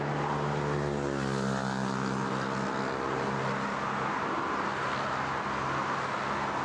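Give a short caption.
Steady road traffic noise as a Volvo FH articulated lorry carrying a Foxhound patrol vehicle on a low-loader trailer passes close by among cars and vans, its tyres hissing on the road.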